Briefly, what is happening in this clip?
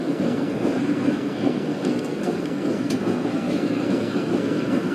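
San Francisco cable car running along its rails, a steady rumbling clatter heard from on board.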